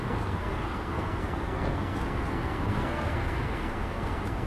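Steady outdoor city street ambience: a continuous low rumble and hiss, with a few faint ticks.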